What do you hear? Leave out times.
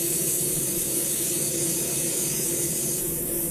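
Gravity-feed airbrush spraying paint: a steady hiss of air and atomised paint, with a steady hum underneath. The hiss changes abruptly a few times.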